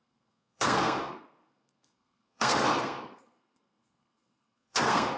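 Three shots from a Colt Defender .45 ACP compact 1911 pistol, about two seconds apart, each a sharp report with a short echoing tail in an indoor range.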